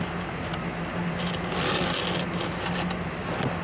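Hand handling noise close to a laptop microphone: rustling and light taps about two seconds in, then one sharp click near the end, over a steady low hum.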